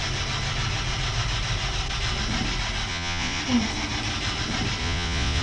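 Spirit box scanning radio frequencies: a steady hiss of static, choppy underneath, with faint snatches of sound drifting through about two and a half to three and a half seconds in.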